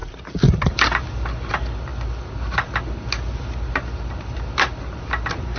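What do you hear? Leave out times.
A corded electric rotary tool grinding wood.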